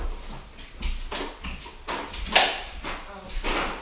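Indistinct, muffled voices mixed with footsteps and bumps on a bare wooden floor.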